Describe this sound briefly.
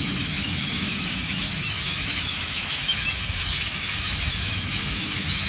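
A large flock of birds in the treetops calling all at once: a loud, unbroken din of squeaky, chattering notes, with a low rumble underneath.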